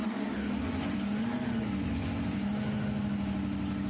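Roots-supercharged engine of a 1969 Dodge Charger running just after firing up, its speed wavering over the first couple of seconds before settling into a steady idle. The carburettor idle mixture has just been turned richer after a lean idle.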